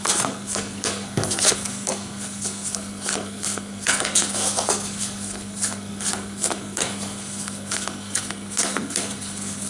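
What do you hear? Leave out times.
A tarot deck being shuffled by hand: a long run of irregular card flicks and slaps with a few louder snaps.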